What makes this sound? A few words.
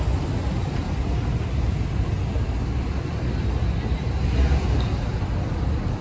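traffic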